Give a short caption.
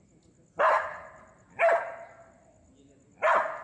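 A dog barking repeatedly in quick runs of two to four loud barks with short pauses between, while squared off with a cat.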